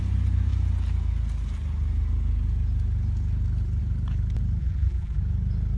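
Mercedes-Benz C300 (W205) 2.0-litre turbocharged four-cylinder running at a steady idle through an ARMYTRIX valved exhaust, a constant low drone.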